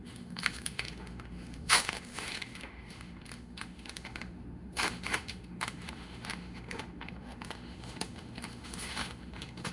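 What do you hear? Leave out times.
Foil wrapper of a Pokémon trading card booster pack being torn open and crinkled by hand, in irregular crackles.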